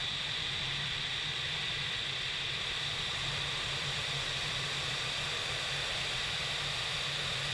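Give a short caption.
Wind rushing over a camera mounted on the wing of an ASK 21 glider.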